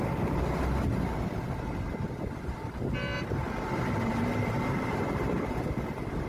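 Steady engine and road rumble of a moving vehicle, with one short horn toot about halfway through.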